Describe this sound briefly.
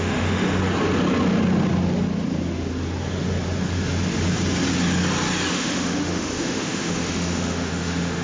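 CrossCountry Voyager diesel multiple unit pulling away and accelerating past.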